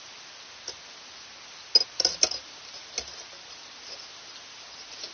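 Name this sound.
wire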